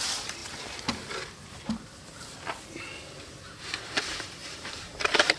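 Handling noise as a live chicken is pushed head-down into a plastic bleach-jug restraint: scattered rustles and light knocks of feathers and plastic, with a louder cluster of clicks and knocks about five and a half seconds in as its head is pulled through the bottom.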